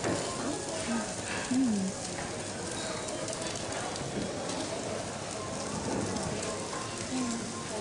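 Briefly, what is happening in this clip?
Slices of wagyu sirloin sizzling steadily on a tabletop yakiniku grill.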